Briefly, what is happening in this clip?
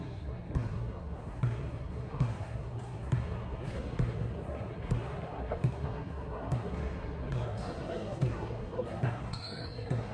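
A basketball bouncing again and again on a hardwood gym floor.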